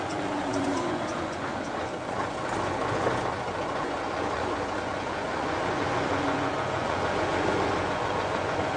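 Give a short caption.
Scania-Vabis LS 76 truck's 11-litre turbocharged diesel engine running under way, heard from inside the cab. Its deep note shifts a couple of times, and a few sharp clicks and knocks sound over it.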